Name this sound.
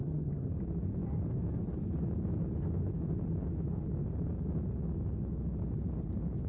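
airplane cabin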